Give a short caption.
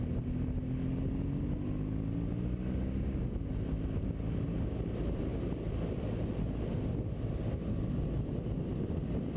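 BMW motorcycle engine accelerating.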